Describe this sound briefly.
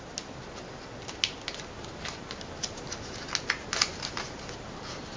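A sheet of origami paper handled and creased by fingers, giving scattered soft crinkles and crisp clicks, in clusters with short pauses between.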